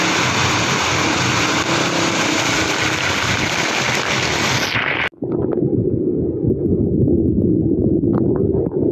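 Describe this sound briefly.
Floodwater rushing across a road in heavy rain, a steady noisy rush.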